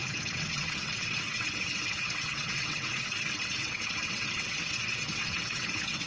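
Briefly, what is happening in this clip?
Water pouring from a pipe into an IBC fish tank, splashing steadily on the surface.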